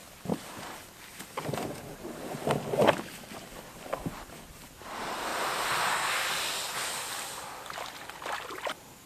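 Gear being loaded into an Old Town canoe: a series of knocks and thumps against the hull, the loudest about two and a half seconds in. Then a long scraping swoosh as the hull is pushed over the sand into the water, from about four and a half to seven and a half seconds in, followed by a few knocks as the paddler climbs aboard.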